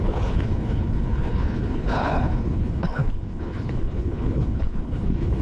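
Wind buffeting the camera microphone as a steady low rumble, with sea waves washing against the rock below. There is a short rush of noise about one and a half seconds in, and a sharp click about a second later.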